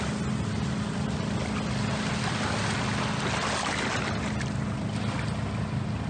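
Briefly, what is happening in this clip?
Small sea waves washing onto the shore, surging and falling back several times, over a steady low rumble.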